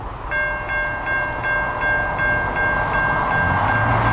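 Level-crossing warning bell starts ringing about half a second in, a steady repeating ding about three times a second, signalling an approaching train. Under it the noise of the approaching freight train grows, with a low drone coming in near the end.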